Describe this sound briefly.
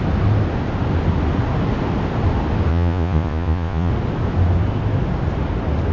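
Small surf waves washing steadily onto a sandy beach, with wind buffeting the microphone in low, irregular rumbles.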